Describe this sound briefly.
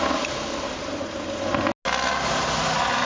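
Diesel engine of a Tatra eight-wheeled trial truck running hard under heavy load on a steep dirt climb, pouring black smoke.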